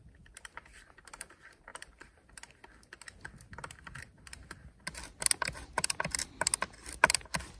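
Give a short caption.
Knife blade cutting and shaving a wooden pole.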